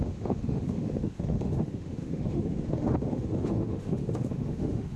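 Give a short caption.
Wind buffeting the microphone: a loud, gusting low rumble that rises and falls throughout.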